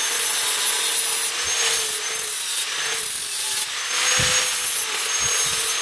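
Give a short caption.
An electric cutting tool spins up with a rising whine and cuts through 2.5-inch mild steel exhaust pipe, with uneven grating and scraping as it bites.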